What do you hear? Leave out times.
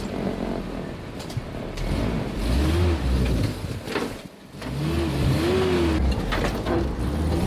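1984 Toyota pickup's fuel-injected 22R-E four-cylinder engine revving up and down as the truck crawls a trail.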